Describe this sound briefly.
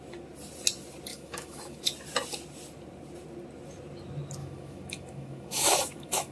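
Close-up chewing and mouth sounds of a person eating boiled duck.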